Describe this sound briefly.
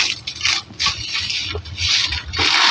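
Plastic cling wrap crinkling and crumpling as it is peeled off a bowl, in uneven rustles.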